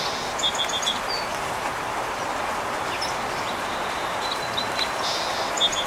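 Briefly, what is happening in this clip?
Small songbirds calling: scattered sharp high chips and a few short, quick runs of repeated notes, over steady outdoor background noise.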